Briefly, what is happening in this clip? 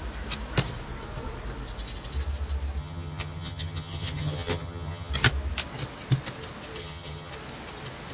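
Brass-coloured wire chandelier frame and its shade panels clinking and rattling as they are handled and the panels slid out, with scattered sharp taps and clicks over a low background rumble.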